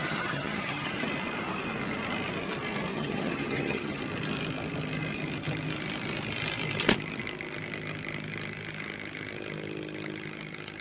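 Model railway locomotive, a Hornby LMS 8F steam engine, running along the track with a steady electric motor whine and wheel noise, one sharp click about halfway through. It slows and quietens near the end as it draws to a stop.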